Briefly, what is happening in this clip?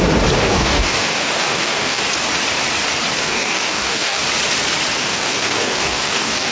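Heavy tropical-storm rain pouring down onto flooded ground, with water gushing and splashing, as a steady hiss. Two loud, deep bursts break through it.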